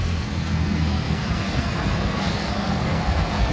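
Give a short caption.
Street traffic on wet, slushy pavement: a steady hiss of tyres on the wet road, with wind on the microphone.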